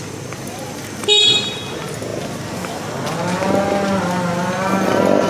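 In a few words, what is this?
animal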